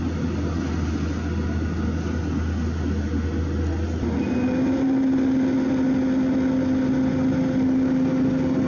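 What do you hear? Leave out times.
Long-reach hydraulic excavator working, its diesel engine running steadily under load.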